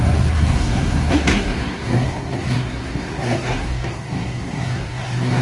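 Roomba s9 robot vacuum running on a hardwood floor: a steady motor hum whose low tone shifts about one and a half seconds in as it manoeuvres along the door edge. A sharp knock about a second in.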